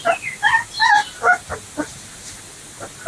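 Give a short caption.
Very young Dogo Argentino puppies, about 25 days old, squeaking and whining as they play-fight.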